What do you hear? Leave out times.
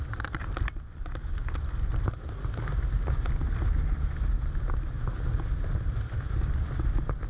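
Wind buffeting the microphone at the bow of a motorboat under way, a heavy steady rumble with water rushing and splashing along the hull in short bursts.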